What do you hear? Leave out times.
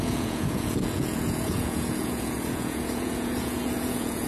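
Steady low engine hum with a constant drone, over a haze of outdoor noise.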